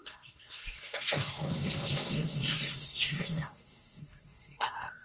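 Hot cooking oil in a karahi sizzling and bubbling for a few seconds as the last fried egg-and-potato ball is scooped out with a slotted spatula. Near the end there is a single sharp click with a brief ring, as the spatula knocks against the serving plate.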